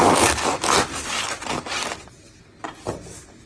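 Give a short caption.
A knife sawing through the crisp crust of a round whole-grain sourdough loaf.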